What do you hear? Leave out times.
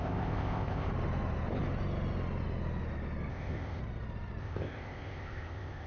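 Triumph Bonneville T100 sidecar outfit's parallel-twin engine slowing down with the throttle rolled off, its note falling steadily and growing quieter.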